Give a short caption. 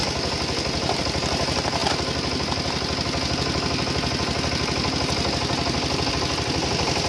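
Engine driving a hydraulic log splitter, running steadily with a fast, even beat while logs are pushed through and split.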